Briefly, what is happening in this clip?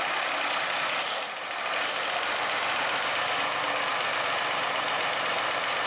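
A T-34/85 tank's 38-litre V-2 V12 diesel engine, run out of the tank on a stand, starting: a quiet moment.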